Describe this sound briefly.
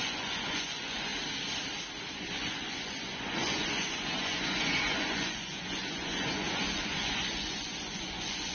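High-pressure washer spraying a steady jet of water onto a vehicle's body, a continuous hissing spatter with no break.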